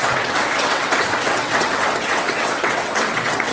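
Audience applauding: many people clapping, breaking out suddenly and continuing steadily.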